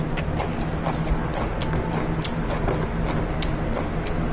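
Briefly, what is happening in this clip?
Close-up crunching and chewing of a raw celery stick: many crisp crunches.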